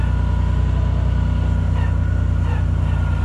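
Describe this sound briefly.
Honda Gold Wing touring motorcycle engine idling steadily.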